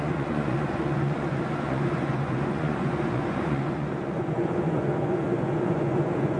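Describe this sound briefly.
Steady in-flight cabin noise of a Boeing 737-400 with CFM56-3 engines: a constant rush of air and engine hum.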